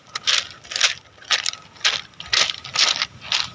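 Footsteps crunching over a pebble beach, the smooth stones clacking and grinding together underfoot, about two steps a second.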